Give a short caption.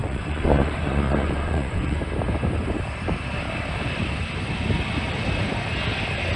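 Jet airliner taking off.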